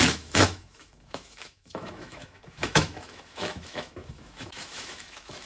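A cardboard parcel being opened and handled, with a few loud sharp noises in the first second and another about three seconds in, then steady rustling of cardboard and plastic air-cushion packing.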